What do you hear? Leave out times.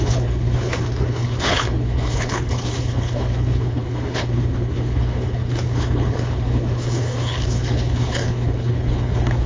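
Steady low background hum with a few faint clicks and rustles of handling.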